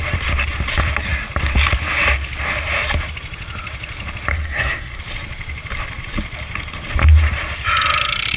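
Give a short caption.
Wind rumbling on a helmet-mounted camera's microphone.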